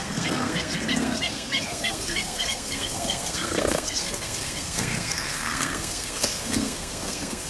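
Lion growling in short, low grunts. A small bird chirps rapidly, several notes a second, through the first couple of seconds.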